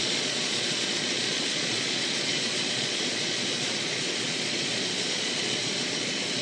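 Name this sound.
model train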